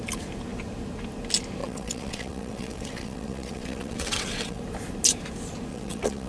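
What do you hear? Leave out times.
Steady low hum of a vehicle idling, heard inside its cabin, with scattered small clicks and taps.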